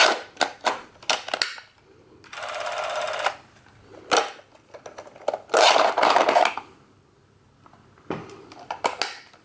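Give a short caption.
Handling sounds from a Bauer C 1 M Super 8 camera: a string of short scrapes and rasps with sharp clicks between them, as its parts and compartment are worked by hand.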